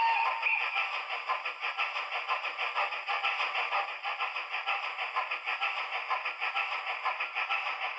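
Sound decoder in a TT-scale BR 58 steam locomotive model, playing through its small Dumbo speaker. A steam whistle tone dies away shortly after the start. Then comes a steady, rhythmic steam chuff as the model runs, thin and without any deep tones.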